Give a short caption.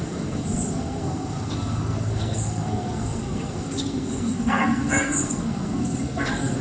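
Pack of beagles baying while running a rabbit.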